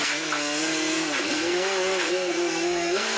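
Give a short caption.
Telehandler engine revving up and down as the boom and hay grapple swing a load of bales into the loft.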